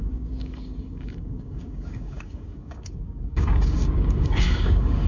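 Inside a moving car: a steady low engine and road rumble, fairly quiet at first, that jumps suddenly louder with more road and wind noise about three and a half seconds in.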